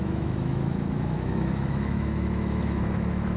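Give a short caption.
Go-kart heard from the driver's seat at racing speed: a steady low rumble of the kart running over the track, with brief high tyre squeals several times as it slides through corners.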